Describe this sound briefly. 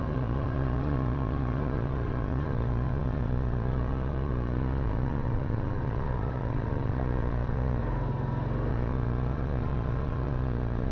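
Quad bike engine running at fairly steady revs.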